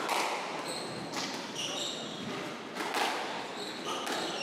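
Squash doubles rally: four sharp knocks of the ball off rackets and the court walls, each ringing briefly in the hall, with short high squeaks of shoes on the wooden court floor in between.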